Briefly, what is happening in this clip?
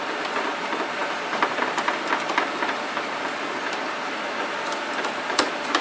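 Small clicks and ticks of hard plastic parts being handled: an RC truck's plastic body and a 3D-printed grill being fitted and its small bolts driven in by hand.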